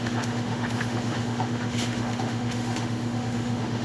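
Pot of pork-rib soup with napa cabbage simmering on the stove: scattered small bubbling pops and light clicks over a steady low hum.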